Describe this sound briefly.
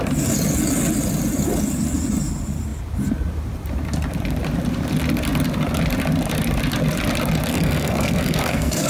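Coaster-brake rear hub of a single-speed bicycle turning in the frame.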